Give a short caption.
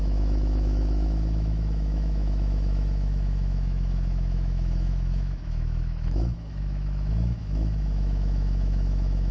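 Diesel engine of a muck cart running steadily under way, its note easing briefly a couple of times.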